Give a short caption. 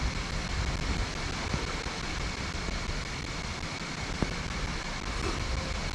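Steady low rumble of wind on the microphone.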